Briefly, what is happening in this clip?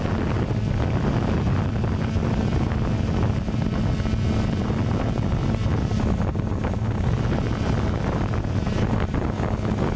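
Electric motors and propellers of a radio-controlled multirotor, heard from its onboard camera as a steady low hum under wind rush on the microphone.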